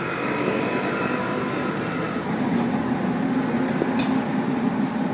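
Steady street-stall noise: kulchas on a hot flat griddle sizzling low under passing traffic, with an engine hum growing louder about halfway through and one light click about three and a half seconds in.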